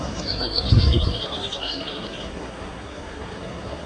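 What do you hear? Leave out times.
A songbird sings two short phrases of quick, descending high chirps.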